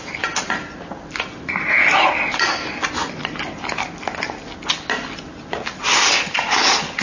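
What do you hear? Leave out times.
Bamboo chopsticks repeatedly clicking and scraping against a stainless steel bowl while rice is shoveled into the mouth and chewed, in several bursts of eating.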